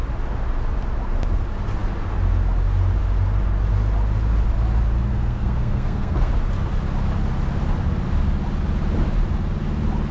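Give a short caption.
Steady cabin noise inside a Toyota van driving through heavy rain: a low engine and road drone under a continuous hiss of rain and wet road.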